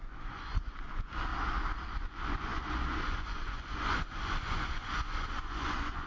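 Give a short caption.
Wind buffeting an action camera's microphone during a fast downhill ski run, a low steady rumble, over the hiss and scrape of sliding on packed snow.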